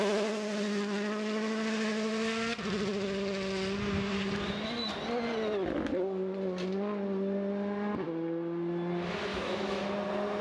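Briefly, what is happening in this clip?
Rally cars' turbocharged four-cylinder engines at high revs on a gravel stage. The engine pitch climbs and drops sharply several times as the drivers shift gears and lift off, with gravel spray and tyre noise over it.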